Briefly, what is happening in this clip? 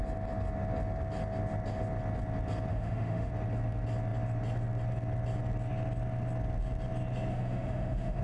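Car driving at highway speed, heard from inside the cabin: a steady drone of engine and tyre noise with a constant hum above it.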